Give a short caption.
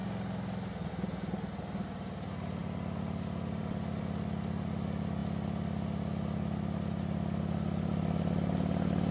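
Harley-Davidson touring motorcycle's V-twin engine running steadily under way, heard from the rider's seat with wind rush.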